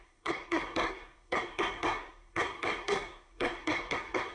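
Hammer blows on a copper bangle blank held in the bay of a Delrin plastic anticlastic stake. They come in quick runs of about four blows a second with short pauses between, each blow ringing briefly. The blows sound more solid now that the copper has formed down to the bottom of the bay.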